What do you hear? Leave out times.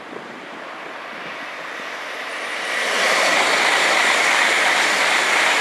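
A Tokaido Shinkansen 700-series bullet train passing at high speed.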